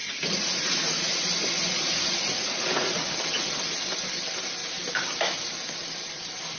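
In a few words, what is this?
kitchen faucet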